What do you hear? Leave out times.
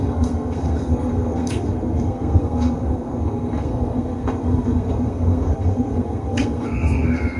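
Eating sounds: whole cooked shrimp being peeled by hand and chewed, a scatter of small clicks and crackles from shells and the plate over a steady low hum.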